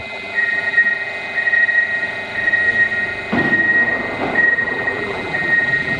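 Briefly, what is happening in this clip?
Škoda Varsovia metro train.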